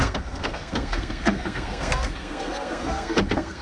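Hockey arena crowd: many voices talking at once over a steady low rumble, broken by several sharp knocks and clacks at irregular moments.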